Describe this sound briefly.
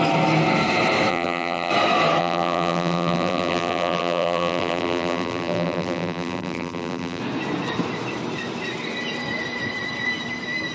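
Sydney Trains Waratah electric suburban train running in along the platform: wheel-on-rail rumble with an electric motor whine that slides down in pitch as the train slows.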